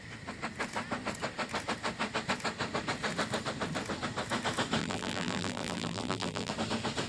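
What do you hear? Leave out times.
Narrow-gauge steam locomotive hauling a passenger train past.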